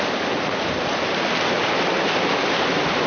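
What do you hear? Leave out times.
Small sea waves washing against a rocky shoreline, mixed with wind: a steady, even hiss that swells a little now and then.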